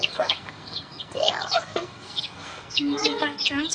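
Baby chicks peeping: a steady run of short, high peeps, each falling in pitch, several a second.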